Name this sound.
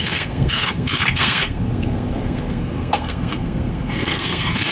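ratchet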